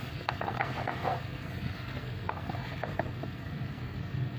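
Spatula scraping and clicking against a stainless steel pan while stirring beef and tomatoes as they sauté, in irregular strokes, busiest in the first second and a half, over a steady low hum.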